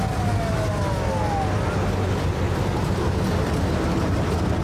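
A siren winding down, its pitch falling slowly until it fades out about two seconds in, over the steady low rumble of hearse engines driving past.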